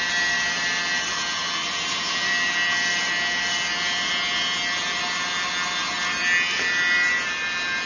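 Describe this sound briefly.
Small electric mini blower running steadily: a whining motor with a hiss of air.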